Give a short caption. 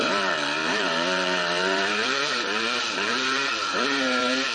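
Dirt bike engine revving hard under throttle, its pitch rising and falling over and over as the rider works the throttle and gears.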